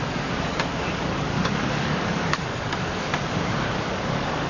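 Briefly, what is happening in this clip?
Steady road traffic close by.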